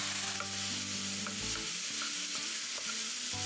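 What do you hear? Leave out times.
Sliced champignon mushrooms and onion sizzling in vegetable oil in a frying pan, stirred with a wooden spatula that knocks and scrapes the pan now and then.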